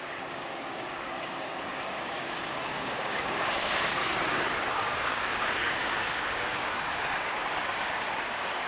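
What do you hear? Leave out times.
Express passenger train hauled by a WDM-3A diesel locomotive, approaching and passing at speed.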